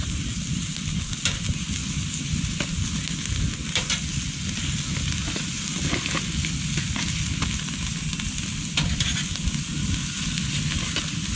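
Hamburger patties sizzling on a wire grill grate over an open wood campfire, with scattered sharp crackles from the burning wood over a steady low rumble.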